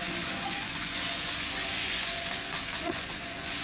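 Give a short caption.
Ground chicken sizzling as it is sautéed in a pan over an open fire: a steady frying hiss while it is stirred.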